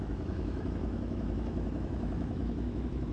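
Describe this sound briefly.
Sport motorcycle engines running at low speed in a group of bikes, with a steady deep exhaust note.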